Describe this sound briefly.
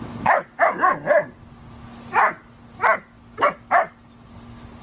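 German Shepherd puppy barking in play: short, sharp barks in quick clusters of two to four, with pauses between the clusters.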